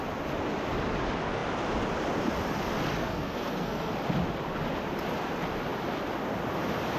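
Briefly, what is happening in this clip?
Whitewater river rapids rushing steadily.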